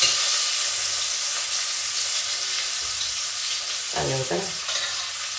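Pork ribs sizzling steadily as they sear in hot oil in a frying pan.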